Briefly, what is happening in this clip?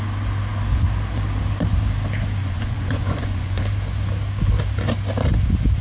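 A steady low rumble throughout.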